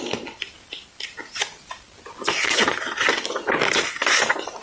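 Pages of a thick paper booklet being turned by hand: faint paper rustles and flicks, louder from about two and a half seconds in.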